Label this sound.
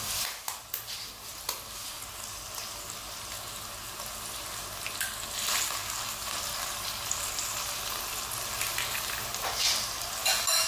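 frying food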